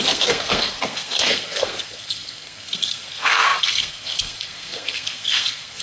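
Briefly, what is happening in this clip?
Horse's hooves galloping on dry, dusty ground and slowing as the horse is reined to a halt.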